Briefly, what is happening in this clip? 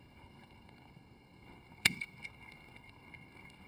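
Geese honking faintly on and off.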